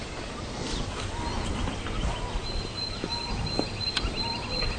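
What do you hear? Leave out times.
Small birds singing in woodland, several runs of quick, high repeated notes and chirps. Dry leaves and twigs rustle and crackle now and then as wild violets are picked by hand from the leaf litter.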